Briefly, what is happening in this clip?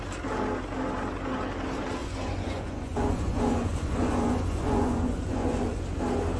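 Old off-road vehicle's engine running as it drives a rough dirt track, heard from inside the cab.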